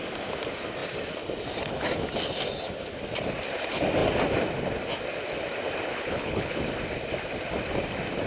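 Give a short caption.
Water rushing and splashing along the hull of a sailboat heeled under sail, with wind on the microphone.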